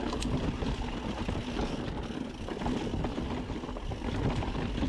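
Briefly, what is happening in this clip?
Mountain bike ridden down a dirt forest singletrack: a continuous rush and rumble from the tyres on the trail, with many small rattles and knocks from the bike.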